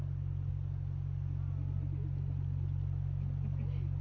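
Engine of a small river motorboat running at a steady cruising speed, an even low drone that holds without change.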